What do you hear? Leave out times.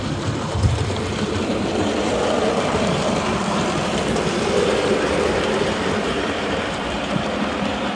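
Model railway trains running on the layout track.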